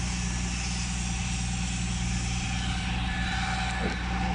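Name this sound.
engine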